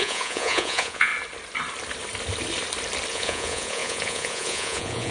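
Cow's-milk cream sizzling in a pot as it cooks down into desi ghee, the butterfat separating out, with a spoon stirring and scraping the pot a few times in the first couple of seconds.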